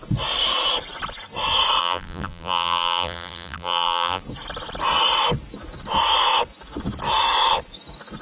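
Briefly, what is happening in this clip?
Barn owl chicks begging for food.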